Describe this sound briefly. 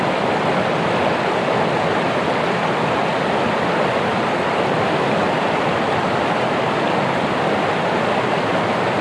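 Steady, even rushing noise that holds unchanged throughout, with no distinct events in it.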